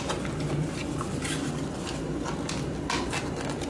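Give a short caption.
Plastic blister packaging of a microSD card being handled and pried open by hand: faint crinkling with a few sharp plastic clicks and cracks.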